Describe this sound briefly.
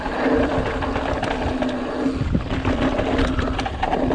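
A 2021 Scott Spark 960 mountain bike rolling fast down a dirt trail: tyres crunching and scraping over dirt and debris, the bike rattling over bumps, with a steady low hum underneath.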